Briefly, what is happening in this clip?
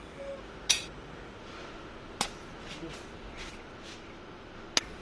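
A few sharp metal clicks of a bolt and nuts being set against a steel angle.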